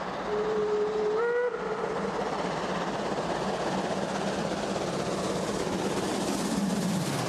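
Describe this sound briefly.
Steam special train with Class 01 steam locomotive 01 066 approaching and passing.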